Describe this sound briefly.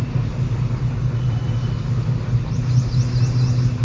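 Spinning fishing reel cranked steadily through a lure retrieve, giving a continuous low whirring hum.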